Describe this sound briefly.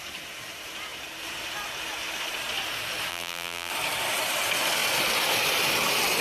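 Miniature railway train running along the track toward and past the listener.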